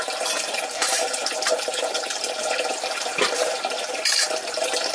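Water running steadily, with two short sharp clinks in the second half.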